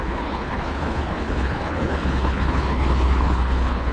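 Road traffic on a city street: vehicles passing with a steady low rumble that swells about three seconds in.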